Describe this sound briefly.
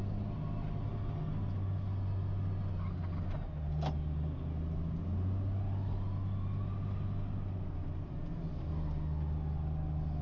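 Caterpillar 938G wheel loader's diesel engine running as it pushes snow, its pitch stepping up and down with the load. A faint whine rises and falls a few times, and there are a few sharp clicks.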